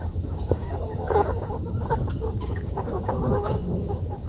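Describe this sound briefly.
A flock of chickens clucking in short, scattered calls, fairly faint.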